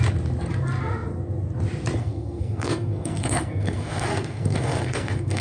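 Packing tape and plastic wrap being picked and pulled off a small cardboard parcel by hand: scratchy crinkling and rasping, with a few sharper crackles about two and a half seconds in and near the end.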